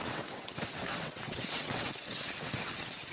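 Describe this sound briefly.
Footsteps crunching and rustling through deep snow on improvised snowshoes of alder sticks and spruce boughs, in a rapid uneven run of steps.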